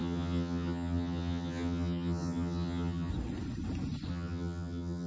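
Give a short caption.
Outdoor ambience: a steady high-pitched insect trill over a low background rumble.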